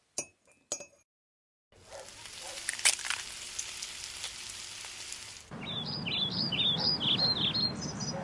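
A pour cuts off at the start, followed by a few light clinks. Then eggs sizzle in a frying pan with one sharp clink. From about five and a half seconds in, small birds chirp in a quick run over a low background rumble.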